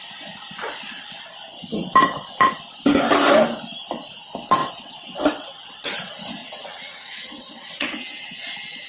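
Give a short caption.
Mathri deep-frying in a kadhai of oil with a steady faint sizzle, while a perforated metal ladle scoops the fried pieces out.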